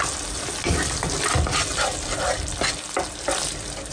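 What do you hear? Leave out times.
Wooden spoon stirring a thick tomato sauce in a nonstick pot, with irregular scrapes and taps of the spoon against the pan. Under them is a soft steady sizzle of the sauce simmering on the heat.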